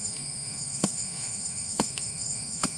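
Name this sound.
digging tool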